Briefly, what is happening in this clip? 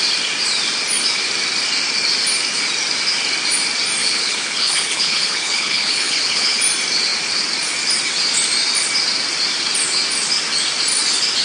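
Steady chorus of insects, a continuous high drone at two pitches, with scattered faint short ticks on top.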